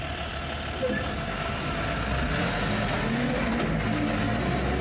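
A truck engine running and revving, beginning to fade out near the end.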